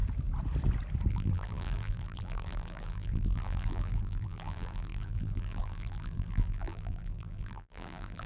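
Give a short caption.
A small boat motor running steadily with a low hum, under loud rushing water and splashing.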